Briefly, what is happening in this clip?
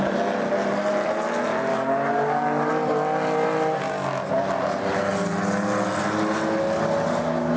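V6-engined modified oval racing cars lapping the track, with more than one engine heard at once. Their pitch rises and falls as they accelerate and ease off through the bends.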